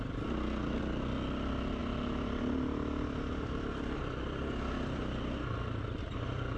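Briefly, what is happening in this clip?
Enduro dirt bike engine running at a fairly steady throttle.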